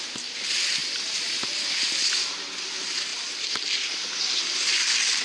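Skis hissing and scraping over packed snow as a skier turns through moguls, swelling with each turn (about three times), with a few sharp clicks.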